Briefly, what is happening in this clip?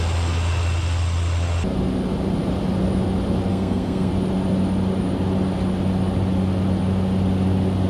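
Cessna 208 Caravan's turboprop engine and propeller at takeoff power, heard from inside the cockpit.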